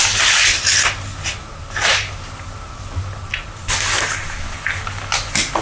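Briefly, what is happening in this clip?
Newspaper pages being turned and handled.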